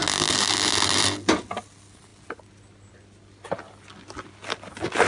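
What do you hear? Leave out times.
MIG welder arc crackling in two runs.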